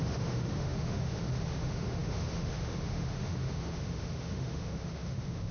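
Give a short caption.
Torrential rain and rushing floodwater heard from inside a car.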